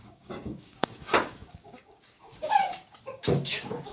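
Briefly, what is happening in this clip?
Free-range chickens making low calls.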